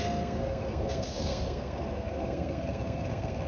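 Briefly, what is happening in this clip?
Indian Railways WAP7 electric locomotive rolling slowly past close by, its wheels squealing on curved track.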